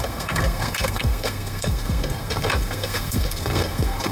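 Irregular small clicks and taps of a screwdriver and long-nose pliers against the hard plastic back of a car's climate control panel as T5 dashboard bulbs are twisted into their sockets, the sharpest click about a second in.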